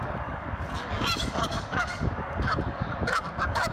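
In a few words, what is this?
Canada goose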